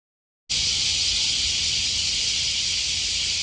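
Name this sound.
ambient hiss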